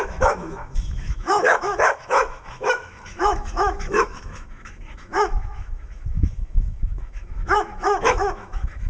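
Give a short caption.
A dog barking repeatedly, opening with a short rising yelp.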